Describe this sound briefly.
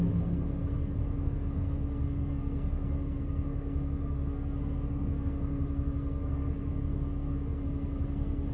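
Alexander Dennis Enviro200 MMC single-deck bus's diesel engine idling at a stop, a steady hum and rumble heard from inside the passenger saloon.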